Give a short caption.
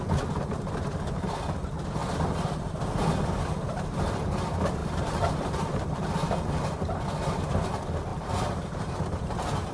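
Ride-on backyard railroad locomotive running along its track: a steady mix of engine and running-gear noise.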